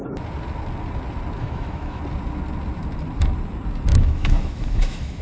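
Dashcam recording from inside a moving car: steady road and engine noise with a faint steady whine, and several heavy thumps about three to four and a half seconds in.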